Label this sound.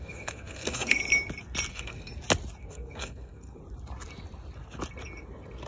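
footsteps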